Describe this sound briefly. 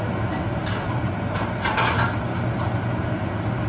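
Steady low hum from the kitchen cooktop setup while oil heats, not yet sizzling, in a frying pan.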